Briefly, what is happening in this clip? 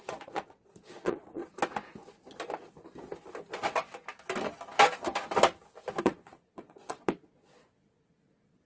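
Thin tinplate chocolate tin and its lid clattering and knocking as the lid, with the speakers mounted in it, is handled and fitted onto the tin.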